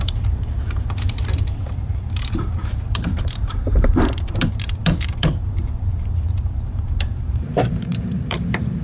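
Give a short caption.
Hand ratchet and socket working a bolt loose: irregular metal clicks and clinks of the ratchet and tools, some in quick clusters.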